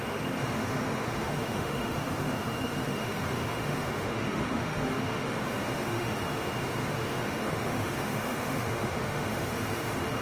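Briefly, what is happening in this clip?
Steady rush of running shop machinery, even throughout, with a thin constant high whine.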